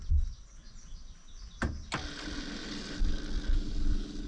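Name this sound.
tractor electrics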